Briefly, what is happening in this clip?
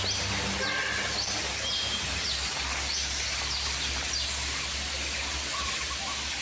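Small birds chirping in short, repeated calls over a steady low background rumble.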